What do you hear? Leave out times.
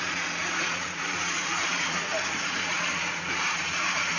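A turntable stretch wrapping machine running a wrap cycle.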